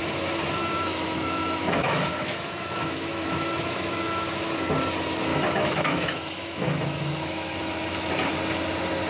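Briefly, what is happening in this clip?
Doosan crawler excavator's diesel engine running steadily under hydraulic work.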